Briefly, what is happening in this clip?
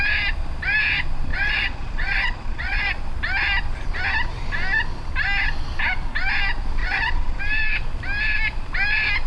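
Predator call playing a distress sound to lure coyotes.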